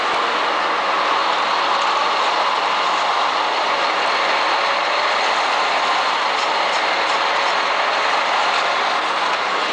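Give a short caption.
High-pressure spray wand blasting a rough pool plaster surface: a steady, unbroken rushing noise.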